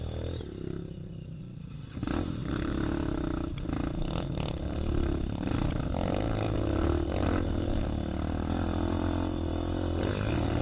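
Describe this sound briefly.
Single-cylinder four-stroke trail bike engine running under throttle on a rough dirt climb, revs rising and falling, with clatter and knocks from the bike over rocks and ruts.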